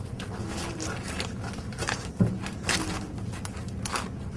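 Green husks being pulled and torn off fresh ears of corn by hand: irregular crisp rustling and tearing.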